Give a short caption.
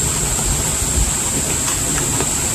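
A steady high-pitched drone of insects, a summer chorus of crickets or cicadas, with a few faint crunching clicks of chewing.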